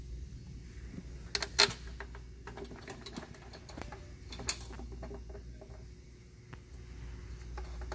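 Irregular small clicks and taps of a bolt being turned in by hand and the plastic crankcase breather housing being handled against the engine. There are a few sharper knocks about one and a half seconds in, near the middle and near the end.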